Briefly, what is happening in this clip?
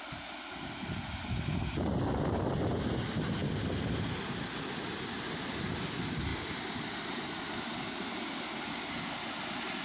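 Dredged slurry of seawater, sand and mud from a cutter suction dredger pouring as a heavy spray into a barge's flooded hold: a steady, loud rushing splash.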